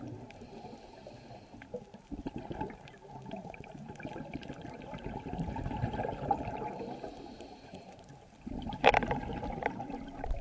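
Scuba diver breathing through a regulator underwater: exhaled bubbles rumble and gurgle in surges, with a faint hiss of inhaling between them. The loudest surge starts suddenly near the end.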